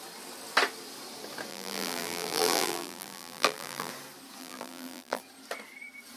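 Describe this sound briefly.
A hammer tapping rapidly on clamped wooden boards.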